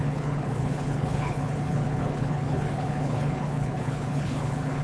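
Steady low mechanical hum of room machinery, with a faint constant whine above it.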